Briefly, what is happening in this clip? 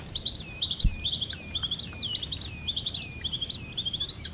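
Ashy tailorbirds (jongkangan) calling in quick, continuous runs of sharp chirps and trills, over a soft hiss of rain falling on water.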